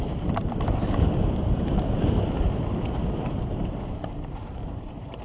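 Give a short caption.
Mountain bike rolling fast down a dirt singletrack: wind buffeting the microphone, tyres on loose dirt and the bike rattling over the trail.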